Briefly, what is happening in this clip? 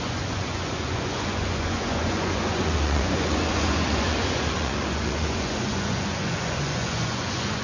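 Heavy rain pouring steadily onto a street, with traffic on the wet road.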